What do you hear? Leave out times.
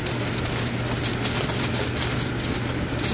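Pembroke Welsh Corgi puppies scuffling and padding about on newspaper.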